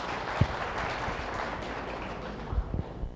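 Audience applause, faint, strongest a second or two in and dying away near the end.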